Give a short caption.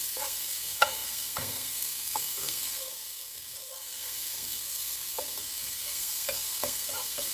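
Chopped onion sizzling in hot oil in a pot, with a wooden spoon tapping and scraping against the pot as it is stirred, in many short clicks over a steady sizzle.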